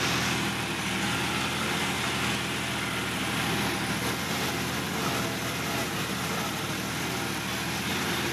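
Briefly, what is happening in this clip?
Sonalika DI-50 RX tractor's diesel engine running steadily as the tractor drives across a grass field, heard from the driver's seat.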